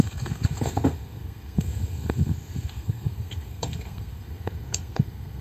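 Scattered light clicks and knocks of an electric paint sprayer's plastic housing being handled and set down, with a sharper click near the end.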